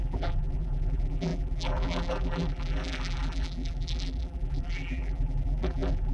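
House cats meowing for food, with scattered clicks and knocks and a rustling hiss around the middle; a short high meow comes about five seconds in.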